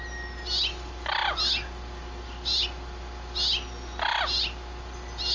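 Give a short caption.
Bird calling.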